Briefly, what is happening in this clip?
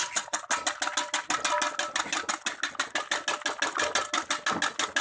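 Eggs being beaten in a stainless steel bowl.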